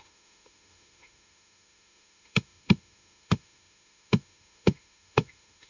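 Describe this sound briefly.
A hatchet chopping a thin wooden stick on the ground: sharp, separate blows in irregular runs.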